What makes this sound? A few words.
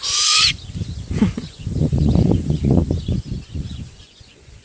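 owl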